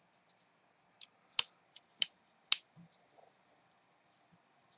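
Steel knife blades prying and scraping at the metal heat spreader of a Pentium 4 processor: a handful of sharp metal clicks between about one and three seconds in, the loudest about one and a half seconds in.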